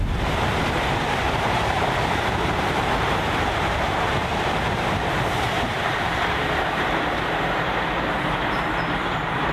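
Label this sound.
electric train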